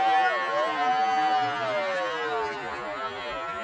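A shofar sounding one long held note. About half a second in the note wavers, then it slides slowly down in pitch and dies away about three seconds in.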